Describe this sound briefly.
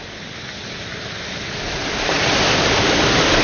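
Water rushing and splashing in a reef aquarium, its surface churned by the tank's circulation pumps.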